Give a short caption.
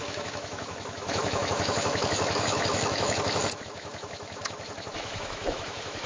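Water pouring into a small cement tank over the steady hum of a small electric motor.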